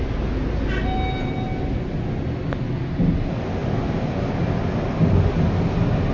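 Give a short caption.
Steady low rumble of a busy shopping-mall atrium.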